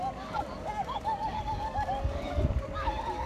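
A high-pitched voice rising and falling in a string of quick swoops, over a steady hum.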